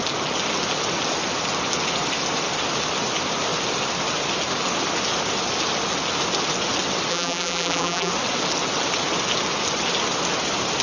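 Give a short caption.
Steady rain falling.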